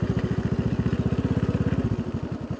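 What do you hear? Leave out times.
Motorcycle engine running on the move.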